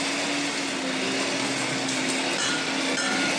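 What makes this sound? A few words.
hammer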